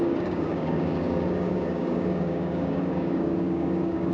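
YANMAR EX38's thruster running steadily to push the boat sideways off its berth. It is a loud, even hum with several held tones and comes on abruptly.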